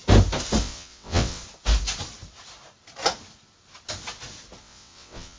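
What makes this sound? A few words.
handling noise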